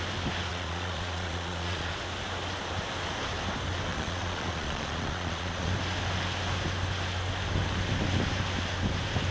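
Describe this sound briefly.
Wind buffeting the microphone over rushing water on open water, with a steady low hum underneath and a couple of brief knocks.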